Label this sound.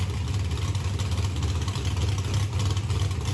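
car engine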